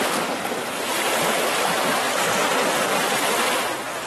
Soundscapes > Nature
LakeShore LakeChamplain-VT
Field recording of waves crashing on the shore of Lake Champlain, Vermont. At one point a car passes in the background.
beach, field-recording, lake, lapping, shore, waves